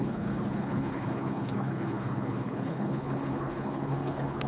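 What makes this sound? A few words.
engine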